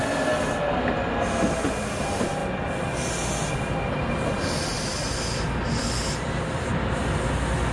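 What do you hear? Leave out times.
SEPTA ABB N5 electric railcar passing: its motor whine falls steadily in pitch as it slows, with wheel squeal and wheel clatter on the curved track.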